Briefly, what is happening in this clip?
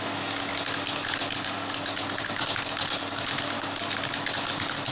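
Typing on a computer keyboard.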